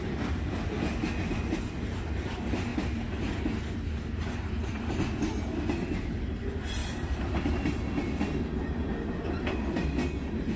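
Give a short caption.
Freight train cars rolling on the rails: a steady low rumble with a few sharp clicks and clanks scattered through it.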